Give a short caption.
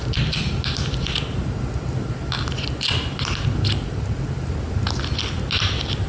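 Metal spatula scraping and clicking inside a small plastic jar as soft clay is dug out and dropped onto slime: irregular sharp clicks and short scrapes, bunched in clusters.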